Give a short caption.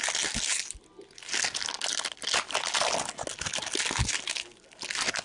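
Silver foil trading-card pack wrappers crinkling and tearing as they are ripped open and handled, in irregular bursts of rustling.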